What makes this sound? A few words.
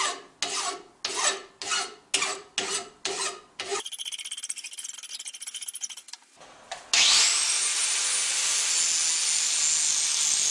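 file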